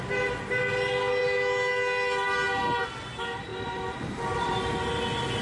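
Vehicle horn blaring in road traffic, two tones sounding together: one long blast lasting about three seconds that stops, then another starting about a second and a half later, over the rumble of passing traffic.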